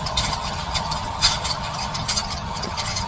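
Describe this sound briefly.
Tractor engine and tractor-drawn peat machinery running, with light clicking and rattling, and quieter for the first part.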